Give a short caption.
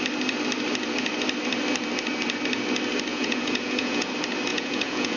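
Electric stand mixer running steadily at speed, its wire whisk beating egg whites toward stiff peaks (clara em neve).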